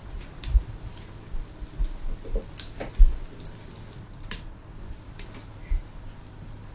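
Sparse, irregular light clicks and taps of cutlery on crockery during a meal, with a few soft low thumps.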